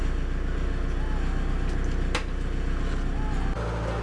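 Narrowboat diesel engine running steadily with a fast, even pulse, heard through the wooden cabin. Its tone changes abruptly near the end, and a single sharp click comes a little past halfway.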